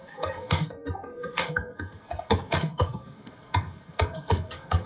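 Computer keyboard being typed on: a run of key clicks at an uneven pace, a few struck noticeably harder than the rest.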